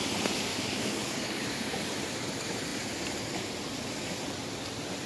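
A steady rushing noise with no distinct events.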